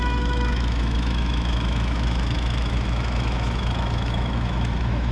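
A motor vehicle's engine idling close by in city street traffic, a steady low hum. A held tone with overtones stops about a second in.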